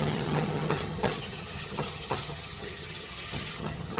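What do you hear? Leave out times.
87-series diesel sleeper train passing close.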